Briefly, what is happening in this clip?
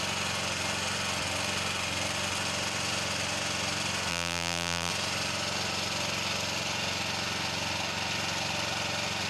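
A few knocks and clicks.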